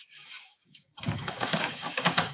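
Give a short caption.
Handling noise from the phone and the things being moved about: a few separate bumps and knocks.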